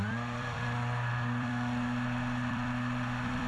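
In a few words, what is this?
model airplane engine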